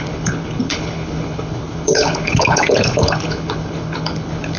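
Carbonated lemon-lime soda (Sierra Mist) poured from a plastic bottle into a glass: a thin trickle with scattered fizzy ticks and drips, and a louder splashing patch about two to three seconds in.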